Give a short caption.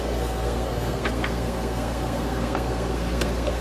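Steady background hum and hiss, with a few faint light clicks and taps as a power bank and plug-in USB power meter are handled and set down on a wooden bench.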